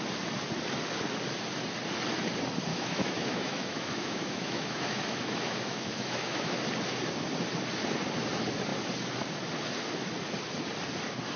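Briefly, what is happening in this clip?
Steady rush of sea water along a motor yacht's hull, mixed with wind buffeting the microphone, over a faint low steady hum.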